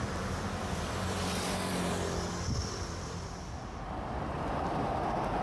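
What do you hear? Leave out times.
Road traffic: a low engine hum with vehicles passing one after another, about six swells of tyre and engine noise that build and fade.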